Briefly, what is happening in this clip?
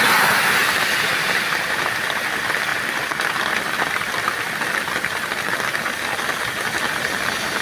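Steady hiss of heavy rain, with motor vehicles passing on the wet road: a bus's engine and tyres on the water, and motorcycles.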